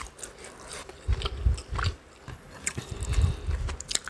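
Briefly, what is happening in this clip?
Close-up mouth sounds of a person chewing rice mixed with spicy chicken curry: soft wet chewing with many small clicks.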